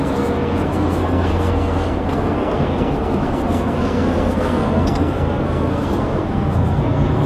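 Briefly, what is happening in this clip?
Steady low hum of road traffic and idling vehicles, with a continuous hiss over it.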